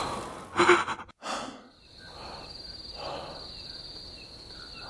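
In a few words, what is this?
breathing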